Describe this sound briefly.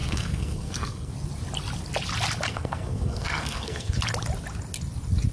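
Shallow muddy water sloshing and splashing around hands and legs as trailing water plants are pulled up by their roots, in irregular short splashes and snaps over a low steady rumble.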